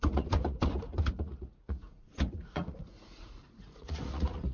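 Quick knocks and thumps, several a second for about two seconds, then two single thumps and a lull, with smaller knocks near the end. They come from a large freshly caught halibut being handled in a bin on a boat deck.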